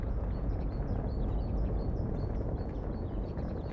Berlin: Vermessungspunkt Friedelstraße / Maybachufer - Klangvermessung Kreuzkölln ::: 03.02.2012 ::: 10:25